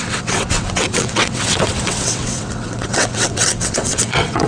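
Scissors snipping through construction paper: a run of faint short cuts, with a couple of sharper snips about two seconds in and near the end.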